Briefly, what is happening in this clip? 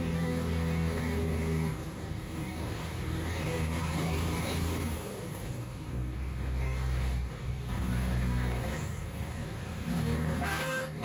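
Caterpillar 3306 inline-six diesel of a 1999 Ford Sterling truck running loudly.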